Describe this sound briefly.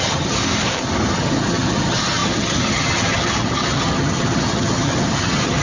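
High-definition plasma torch on a CNC plasma cutting table cutting 8 mm mild steel at 130 amps with oxygen plasma and air shield gas: a loud, steady hiss of the plasma arc and gas jet.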